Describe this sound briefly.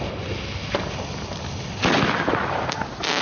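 Toschpyro 30 mm Bombenrohr (small firework shell tube) firing.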